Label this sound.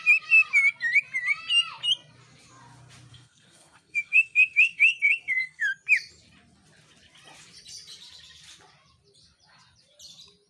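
leafbird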